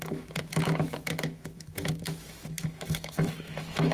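Hard plastic toy parts clicking and knocking irregularly as the hammer piece of an Imaginext Clayface figure is worked onto its arm, a stiff fit, with a louder knock near the end.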